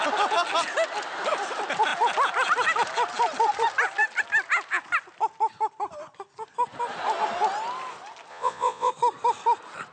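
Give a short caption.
People imitating monkeys: rapid, rhythmic "ooh-ooh" hoots and shrill screeching calls.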